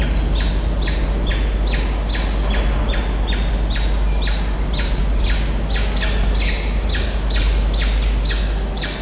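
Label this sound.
falcon chicks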